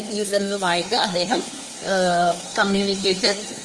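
A person speaking in short phrases with brief pauses, over a faint steady hiss.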